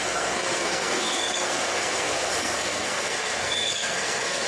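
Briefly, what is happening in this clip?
Amtrak Maple Leaf passenger cars rolling past close by, a steady rumble of wheels on rail.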